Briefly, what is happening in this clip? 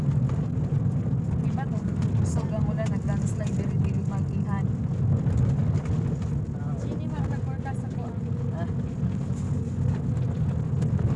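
Steady low rumble of a moving vehicle's engine and road noise, heard from inside the vehicle as it drives along.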